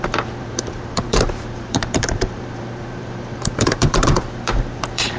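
Computer keyboard typing in short, irregular bursts of keystrokes, quiet against a faint steady hum.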